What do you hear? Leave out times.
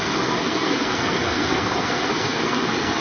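A shallow rocky stream running steadily, an even rush of water.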